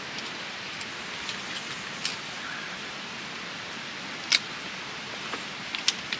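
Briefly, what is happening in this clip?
Folding camp cot being assembled.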